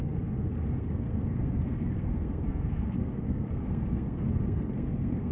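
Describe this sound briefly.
Steady low road and engine rumble heard inside a Subaru's cabin while driving on a snowy highway.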